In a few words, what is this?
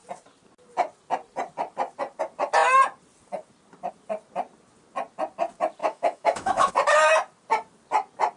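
chicken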